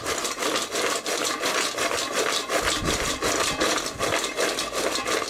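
Freshly fried, crisp raspatat fries being shaken and tossed in a stainless steel bowl, a rapid rhythmic rattle and scrape against the metal as they are coated with seasoning. It stops just before the end.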